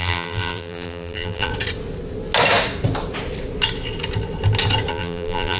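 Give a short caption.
Small metal valve parts and a pick tool clinking and tapping against an aluminium 700R4 transmission valve body on a workbench, while a valve is worked out of its bore: scattered light metallic clinks with a short ring.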